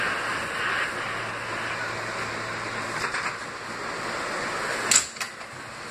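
R160B subway train slowing to a stop at an elevated station, a steady rumble with a low hum. A couple of sharp clunks come about five seconds in, after which the running noise drops away.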